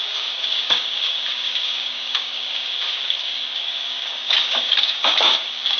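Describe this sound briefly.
Mini excavator running with a steady high whine and hum, with scattered metallic clanks and knocks.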